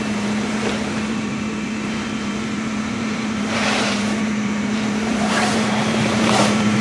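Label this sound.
camera handling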